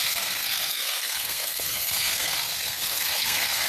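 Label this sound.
sizzling food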